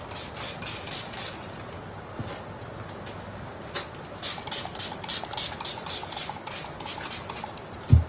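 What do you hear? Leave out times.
A small fine-mist spray bottle spritzing water onto powdered pigment to activate it.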